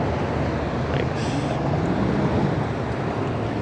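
Aniioki A8 Pro Max electric bike accelerating from a stop: steady wind noise on the microphone with road noise, and a faint hum rising in pitch as it picks up speed. There is a short hiss about one and a half seconds in.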